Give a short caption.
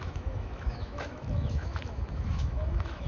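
Footsteps on a dirt path amid scattered voices of people walking nearby.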